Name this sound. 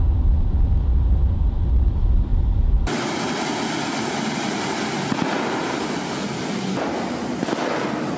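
boat engine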